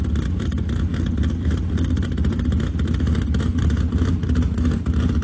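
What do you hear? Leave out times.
Small-block Chevy V8 of a 1987 GMC Jimmy drag truck running with a steady, deep rumble as it pulls up and sits idling.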